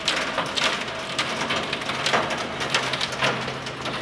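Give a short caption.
Torrential rain mixed with hail pelting down and drumming on the ground, cars and surfaces as a dense, unbroken clatter of impacts.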